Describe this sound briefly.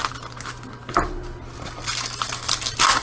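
Trading-card packs of Upper Deck hockey cards being ripped open one after another, the wrappers tearing and crinkling in irregular bursts.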